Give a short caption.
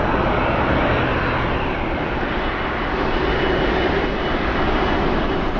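Boeing 787-9 jet engines on approach and landing.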